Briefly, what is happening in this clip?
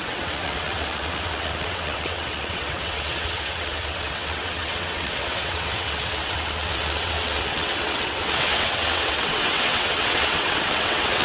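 High-pressure water jet from a pressure-washer wand blasting an exposed-aggregate concrete surface: a steady, loud hiss.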